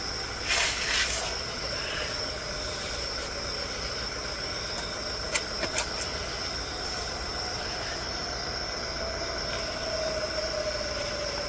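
Night-time crickets giving a steady, unbroken high-pitched chirring drone, under a faint low sustained tone, with a brief rustle about half a second in and a few soft clicks around the middle.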